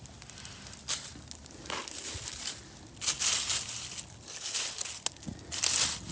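Irregular bursts of crunching and crackling: dry leaves and twigs being handled and pushed into a struggling campfire.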